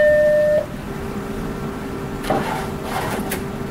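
Apple Macintosh SE powering on: its single-tone startup beep, held for under a second, followed by the steady hum of the running machine. About two and a half seconds in comes a click and a second of scraping as a floppy disk is pushed into the built-in floppy drive.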